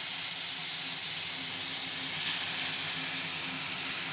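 Boiled lentil dal sizzling in hot mustard oil tempered with nigella seeds in a kadai: a loud, steady frying hiss that eases slightly toward the end.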